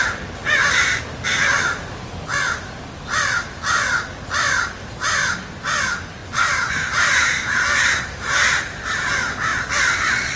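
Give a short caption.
Several American crows cawing over and over, harsh caws in quick series with several birds overlapping.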